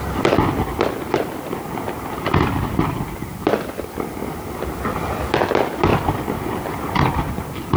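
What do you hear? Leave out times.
Aerial firework shells bursting in a display.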